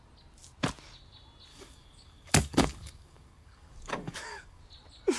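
Three sharp thumps: one about half a second in, then two close together just under two seconds later.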